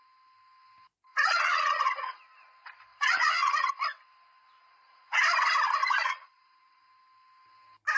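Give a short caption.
Domestic turkeys gobbling.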